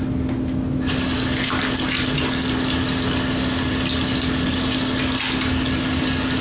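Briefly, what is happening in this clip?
Soapy hands rubbing together with a few small wet clicks.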